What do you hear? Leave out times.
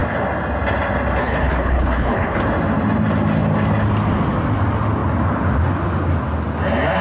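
Road traffic: cars running and driving past.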